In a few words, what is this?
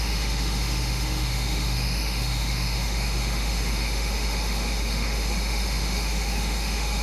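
diesel engine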